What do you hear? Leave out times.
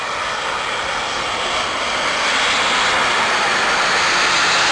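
LMS Princess Coronation Class steam locomotive 46233 approaching and running through the station, its sound building steadily as it nears.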